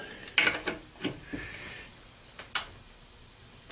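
A few scattered metallic clicks and taps, the sharpest near the end, with a brief scrape about one and a half seconds in, as a small motor in its aluminium tube mount is slid back on its base plate to tension the drive belt and a T-handle driver is set on the mount's clamping screw.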